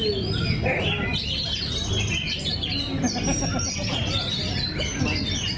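Several oriental magpie-robins (kacer) singing at once: a dense, continuous chorus of overlapping whistled phrases, trills and chirps.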